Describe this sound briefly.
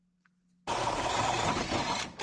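Cordless drill with a spade bit boring into wood, in several runs.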